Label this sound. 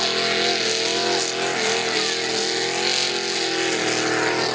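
pickup truck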